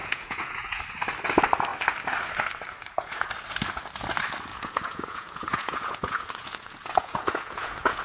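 Dry grass and brush burning, with a dense, irregular crackling and popping over a steady hiss.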